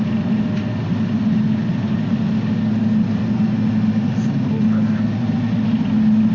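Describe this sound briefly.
Steady low droning hum of airport terminal background noise, with faint indistinct voices of people around.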